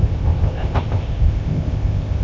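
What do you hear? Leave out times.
BMW 335i's N55 turbocharged inline-six with a loud aftermarket exhaust, heard from inside the cabin while driving.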